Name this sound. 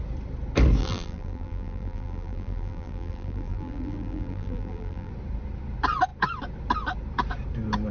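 woman's voice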